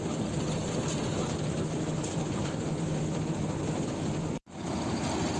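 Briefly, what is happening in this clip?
Agri Prime combine harvester running while harvesting wheat: a loud, steady mechanical din of engine and threshing machinery.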